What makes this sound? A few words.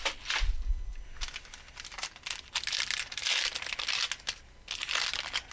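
foil wrapper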